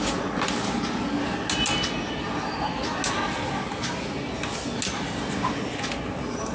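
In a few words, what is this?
laptop casing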